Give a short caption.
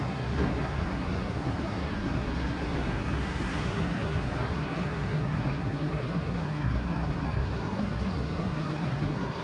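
Old belt-driven compressor or condensing unit running steadily, its motor and cooling fan giving a continuous low hum over a noisy whir.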